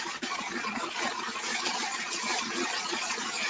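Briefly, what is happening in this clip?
A strong water jet from a hose spraying against a tractor's wheel and body and splashing onto the ground, a steady hiss, with an engine running steadily underneath.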